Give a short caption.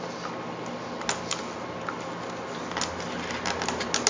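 Light scattered clicks and taps of fingers working on a Dell XPS 17 laptop's plastic casing and display cable area at the hinge.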